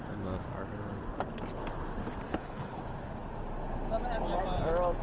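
Steady low rumble of a car rolling slowly, growing a little louder toward the end, with faint talking near the end.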